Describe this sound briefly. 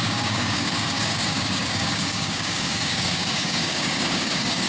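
Massey Ferguson 8S tractor running under load, pulling a Massey Ferguson 2270XD large square baler that is baling straw. The engine sound is steady, and the baler's mechanism adds a rhythmic clatter.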